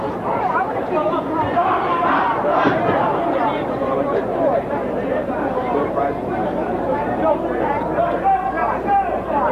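Tournament crowd of spectators and coaches talking and calling out over one another, a continuous babble of many voices.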